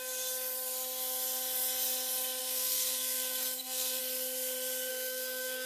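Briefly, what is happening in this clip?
C.R. Onsrud CNC router cutting plywood: a steady high whine from the spindle over a loud hiss from the bit and dust extraction.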